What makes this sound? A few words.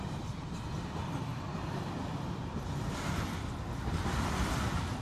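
freight train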